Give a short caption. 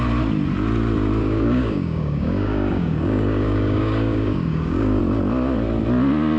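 Dirt bike engine being ridden hard, its pitch rising and falling again and again as the throttle opens and closes and the gears change.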